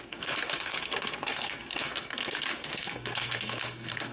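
Plastic bag of shredded cheese crinkling rapidly as it is shaken out over a casserole dish.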